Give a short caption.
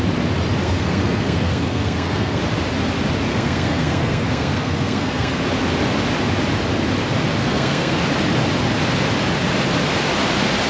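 A harbour ferry's diesel engine running steadily under way, a low drone over the rushing churn of the propeller wash at the stern.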